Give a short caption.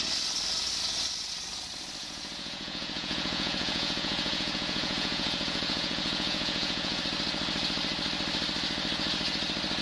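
Horizontal single-cylinder diesel engine running steadily and driving a table circular saw whose blade rips lengthwise through a coconut-wood log.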